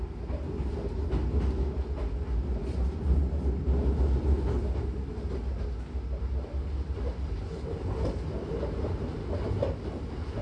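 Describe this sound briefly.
Hankyu 9000-series electric train running, heard from inside the car.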